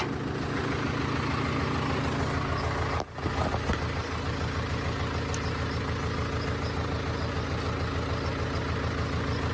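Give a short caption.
Farm tractor engine running steadily.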